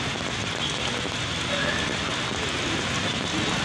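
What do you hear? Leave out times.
Steady rain, an even hiss dotted with many small drop ticks.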